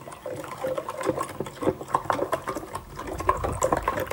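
Wooden spoon stirring brown sugar into herbal decoction in a glass jar: rapid, irregular clicks and scrapes of the spoon against the glass as the sugar is mixed into the liquid.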